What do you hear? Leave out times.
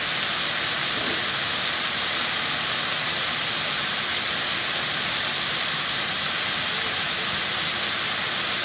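Diced chicken breast frying in vegetable oil in a nonstick skillet: a steady sizzle.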